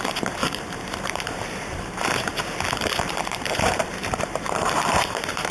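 Plastic shrink wrap being torn and crinkled off a trading-card box: sparse crackles at first, getting busier about two seconds in, with a sharp snap about three and a half seconds in.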